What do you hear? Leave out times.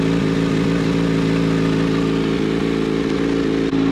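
2019 Kawasaki ZX-6R 636 inline-four with a Two Brothers aftermarket exhaust, idling steadily.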